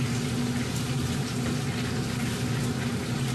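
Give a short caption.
Oil sizzling steadily as battered fish fillet pieces deep-fry in a pan, over a steady low hum.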